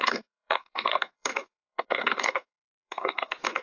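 Computer keyboard typing: faint, irregular keystroke clicks in quick runs separated by brief pauses.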